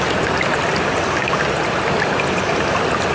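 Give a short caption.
A stream of running water, with a steady rushing noise and scattered small splashes and drips throughout.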